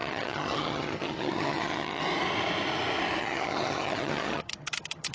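An aircraft engine drone, a loud rushing noise with slowly sweeping whooshes in it. It cuts off abruptly about four seconds in, leaving a quick run of sharp crackles over a low hum.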